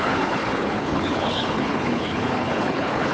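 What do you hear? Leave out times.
Busy city road traffic: buses and cars passing with engines running, with occasional horn toots and voices in the background.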